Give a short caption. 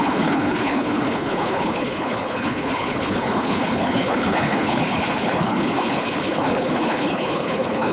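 CSX intermodal freight train of double-stack container and trailer cars rolling past: a steady clatter and rumble of wheels over the rails.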